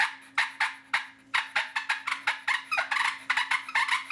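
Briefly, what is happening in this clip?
Wooden push-button turkey call worked in long runs of quick purring, clucking notes imitating a turkey's fighting purr.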